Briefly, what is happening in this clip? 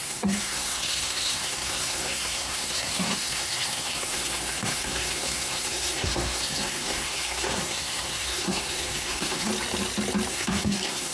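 Kitchen faucet running steadily into a stainless steel sink while a pot lid is scrubbed under the stream with a sponge.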